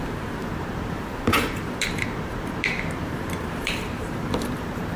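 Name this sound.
makeup tools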